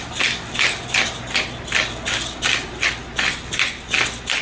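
Hand-twisted black pepper grinder cracking peppercorns: an even run of short grinding crunches, about three strokes a second.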